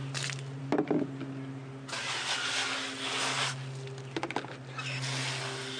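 Water spraying from a garden-hose spray nozzle into a plastic dishpan, in two runs with a few plastic clicks and knocks of dishes and a lid being handled between them. A steady low hum runs underneath.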